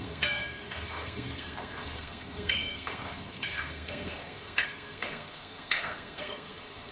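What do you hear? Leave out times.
Tomatoes and masala sizzling in a steel kadai while a steel spoon stirs them. Several sharp clinks ring out where the spoon strikes the pan.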